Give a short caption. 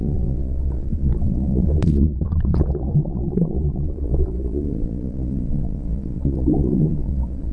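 Underwater sound picked up through a camera's waterproof housing: a continuous muffled, swelling rumble and gurgle of moving water.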